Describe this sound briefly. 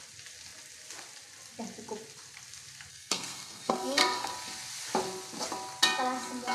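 Shredded fish sambal frying with a steady sizzle in a metal wok, stirred and scraped with a metal spatula.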